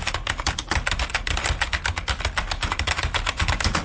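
Fast computer keyboard typing: a rapid, even run of key clicks, about ten a second, that starts and stops abruptly.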